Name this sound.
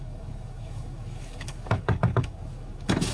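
power window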